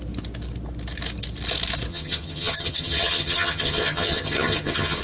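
A trading-card pack wrapper being torn open and crinkled: a dense, irregular crackling that starts about a second in and stops shortly before the end.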